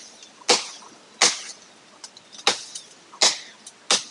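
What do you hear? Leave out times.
Machete chopping into a tree branch.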